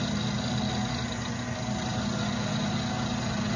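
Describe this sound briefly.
Milling machine running steadily while an end mill climb-mills across the face of an aluminium block, a continuous motor and spindle hum with steady tones.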